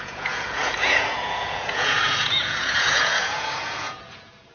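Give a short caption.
A short film's soundtrack playing over a hall's speakers: mechanical clicking, rattling and scraping over a steady low hum.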